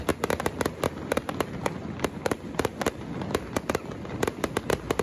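Aerial fireworks display: a dense, irregular barrage of bangs and crackles from many shells bursting at once, several a second over a continuous rumble.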